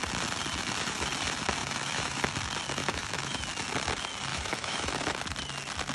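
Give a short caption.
Ground-launched fireworks spraying sparks and shooting up colored stars, a continuous dense crackling hiss packed with rapid small pops.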